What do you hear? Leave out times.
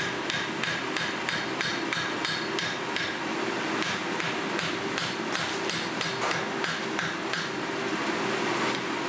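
Hand-hammer blows on red-hot iron on an anvil.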